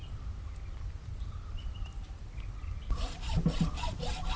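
Hacksaw cutting through a raw buffalo leg bone: quick back-and-forth rasping strokes, about six a second, starting about three seconds in.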